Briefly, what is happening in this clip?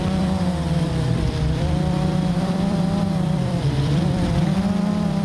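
Multirotor drone's motors and propellers humming steadily, heard through the drone's own camera.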